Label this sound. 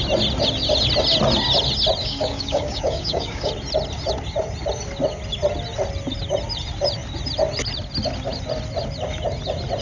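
chicks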